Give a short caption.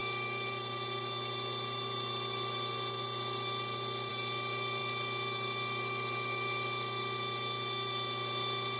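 Air die grinder mounted in a lathe tool post running at speed with a steady high whine and hiss, touch-grinding a No. 5 Morse taper adapter that turns slowly on the lathe in reverse.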